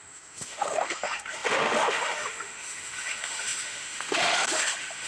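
River water splashing as a man wades through thigh-deep water, in several bursts: the loudest about one and a half seconds in and another about four and a half seconds in.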